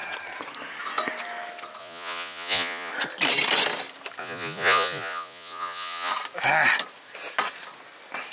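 Metal cooking pots and utensils clattering and scraping, with a sharp knock about two and a half seconds in and louder clatters around three and a half and six and a half seconds in.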